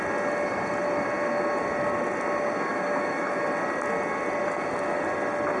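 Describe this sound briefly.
Bombardier TRAXX F140 locomotive standing with a steady hum and a few constant whining tones.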